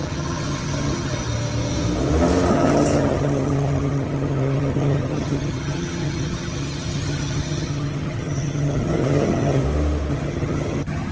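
Rally car engines running loudly, with the pitch swelling as a car revs about two and a half seconds in and again about nine and a half seconds in. The sound breaks off abruptly near the end.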